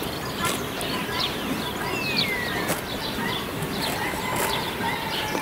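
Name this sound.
bird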